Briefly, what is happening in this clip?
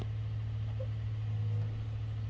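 2014 John Deere 410K backhoe's four-cylinder diesel engine running at a steady speed, heard from inside the operator's cab, with gentle swells in level and a few faint clicks.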